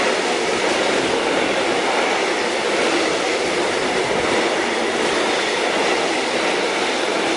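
Freight train of hopper wagons passing close by, a steady rumble and rattle of wheels running over the rails.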